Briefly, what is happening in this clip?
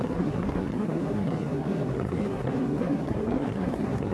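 Cabin noise of a Boeing 737-700 in its climb, heard from a seat by the wing.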